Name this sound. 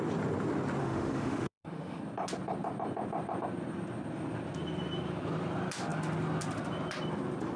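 knocking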